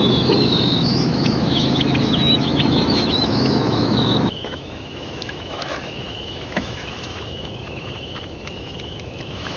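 Outdoor ambience of many birds chirping over a low rumble. About halfway through it turns quieter, leaving a short high call repeated steadily about one and a half times a second, and a single faint click.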